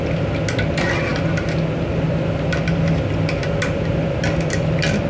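Scattered light clicks and taps, irregular and a few to the second, over a steady low hum.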